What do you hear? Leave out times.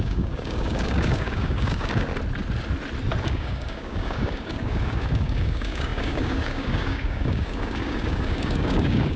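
Wind buffeting the microphone of a camera riding with a mountain bike on a dirt trail, a steady low rumble mixed with tyre noise on dirt. Scattered short clicks and rattles from the bike run through it.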